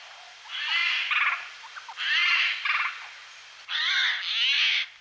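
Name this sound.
jay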